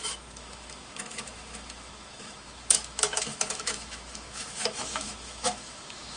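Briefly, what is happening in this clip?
Bundled wires being handled and pulled through a hole: rubbing and scattered light clicks and taps.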